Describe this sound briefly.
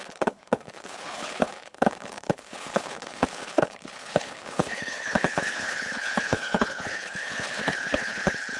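Aerial fireworks going off: many sharp bangs over repeated bursts of crackling.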